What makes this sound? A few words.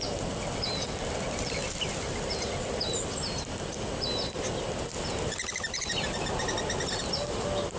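songbird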